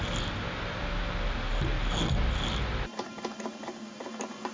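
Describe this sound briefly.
Broach being hand-fed into the bore of a steel part on a milling machine: faint scraping with a few sharp clicks as it cuts, over a low hum.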